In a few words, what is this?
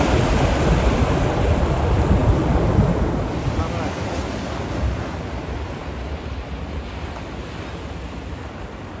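ocean waves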